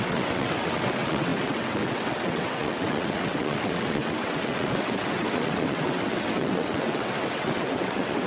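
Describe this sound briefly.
Ocean surf breaking and washing in over the sand between pier pilings: a steady, loud rush of foaming water.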